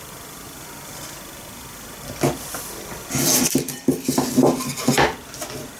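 Crockery and a wooden cutting board being set down and moved about on a table: a knock, a short scraping slide, then several light clinks and knocks.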